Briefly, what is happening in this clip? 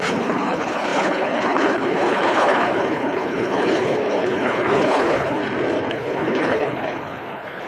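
Jet noise of a Lockheed Martin F-22 Raptor's twin Pratt & Whitney F119 turbofans as it flies a low display pass.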